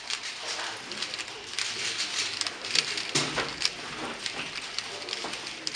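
Rapid, irregular clicking and clacking of a 3x3 Rubik's cube's plastic layers being turned by hand.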